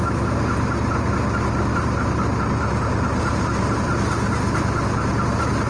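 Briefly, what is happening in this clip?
Nipha three-fan threshing machine running steadily: a continuous low drone with a fast, regular ticking.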